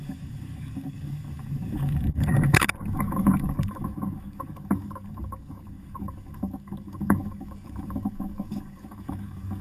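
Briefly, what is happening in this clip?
Water rushing along the hull of a Laser II sailing dinghy under way: a low, steady rushing noise.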